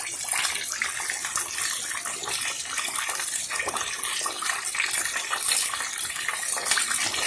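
A whole fish deep-frying in hot oil in a pan, with a steady dense sizzle and crackle. The first side is nearly done and ready to be turned.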